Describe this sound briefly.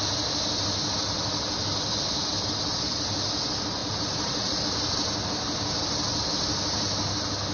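Steady, high-pitched chorus of insects, a continuous shrill buzz.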